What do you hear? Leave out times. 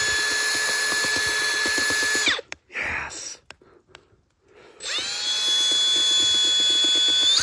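Makita drill-driven mixer spinning its mixing shaft in a metal cup of ice cream milkshake: a steady motor whine that dips and recovers in pitch several times as the trigger is eased.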